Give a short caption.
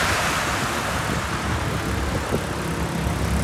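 Diesel road rollers running on a paving site.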